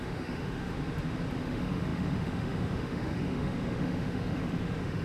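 Car engine idling steadily just after being started, heard from inside the cabin as a low, even rumble with a faint hum.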